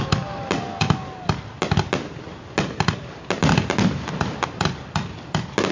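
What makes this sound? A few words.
fireworks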